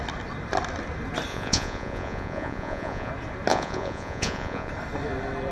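Padel ball being struck by the players' rackets and bouncing during a rally: sharp pops about a second apart, the loudest near one and a half and three and a half seconds in.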